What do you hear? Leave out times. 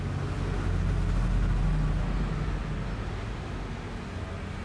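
Road traffic.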